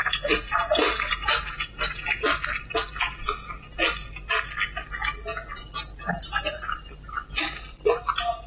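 Close-miked chewing with crisp crunches, a quick run of crunchy bites in the first half that thins out in the second.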